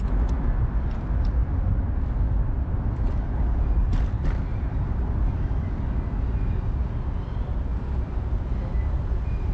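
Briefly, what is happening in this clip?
Steady wind rumble on an action camera's microphone while riding a bicycle, with a few short clicks along the way.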